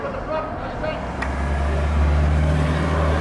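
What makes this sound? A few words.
voices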